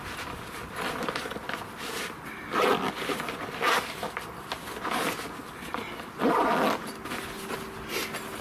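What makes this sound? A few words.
zipper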